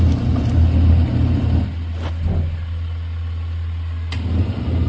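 Portable mini washing machine running its wash cycle: the wash motor gives a steady low hum under water churning in the tub. The hum eases a little about one and a half seconds in and picks up again near the end.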